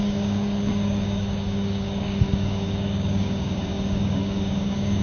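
Steady low electric hum, with two faint knocks about two and a half seconds and five seconds in.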